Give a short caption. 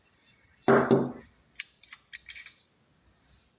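Small metal clicks and a scrape as the back-and-bottom cover of a Zorki-4 rangefinder camera is unlatched and slid off the body.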